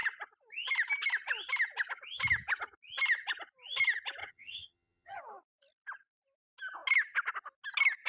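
Grey francolin calling: rapid, harsh notes repeated over and over in two runs, with a short break a little after halfway.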